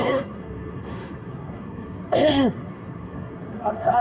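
A woman retching over a bin: two loud gagging heaves with a falling pitch, about two seconds apart, with a short breathy gasp between them.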